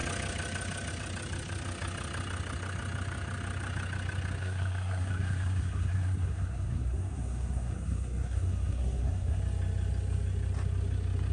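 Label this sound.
diesel engine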